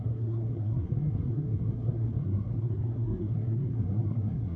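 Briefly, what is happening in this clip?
Boeing 777-200 in flight heard from inside the passenger cabin: the steady, deep drone of its engines and the airflow past the fuselage, with no change in pitch or level.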